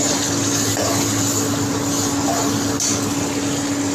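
Metal ladle stirring a masala gravy that is frying and sizzling in a metal kadai, with sharp clinks of the ladle against the pan near the start, about a second in and, loudest, about three seconds in.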